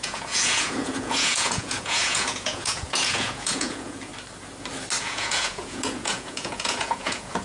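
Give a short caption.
Irregular light clicks, taps and brief rustles of a hydraulic brake hose and internal routing wire being fed through a road bike frame by hand.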